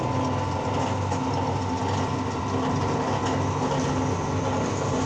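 Horizontal feed mixer machine running with a steady mechanical hum and a thin constant high tone.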